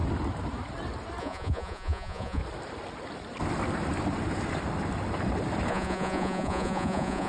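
Wind buffeting the microphone over the low rumble of vehicles driving on gravel, then, after an abrupt change about three seconds in, a Mahindra Bolero SUV wading through a shallow river: water splashing around its wheels over its engine running.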